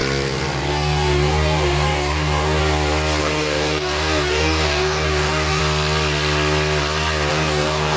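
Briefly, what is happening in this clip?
Off-road go-kart engine running hard on a muddy hill climb, its revs rising and falling.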